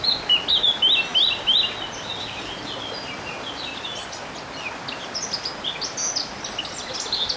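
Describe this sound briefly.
A songbird singing in three bouts of quick, high notes.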